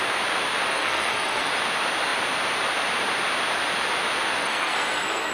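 Steady hiss from a trail camera's microphone, with a thin, high, steady whine over it that shifts to a slightly lower pitch near the end.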